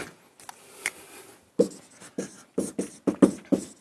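Dry-erase marker writing on a whiteboard: a quick run of short strokes, starting about one and a half seconds in.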